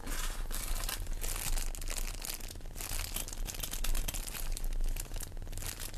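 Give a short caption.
Plastic packaging and paper being handled: irregular crinkling and rustling of an anti-static bag and a paper sheet.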